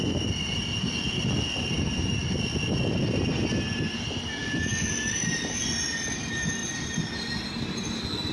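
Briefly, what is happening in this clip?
Passenger train's coaches rolling past close by, a steady loud rumble with the wheels clacking over the rail joints.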